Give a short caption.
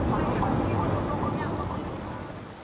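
A sportfishing boat running through inlet surf: engine noise mixed with rushing water and wind on the microphone.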